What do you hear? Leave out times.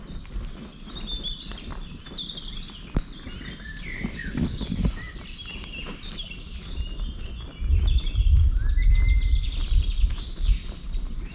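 Several songbirds singing in woodland, with overlapping chirps and warbled phrases throughout.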